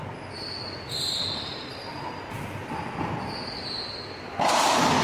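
Racquetball rally: a racquet striking the ball, sneakers squeaking on the hardwood floor, then a loud bang about four and a half seconds in that rings on in the enclosed court.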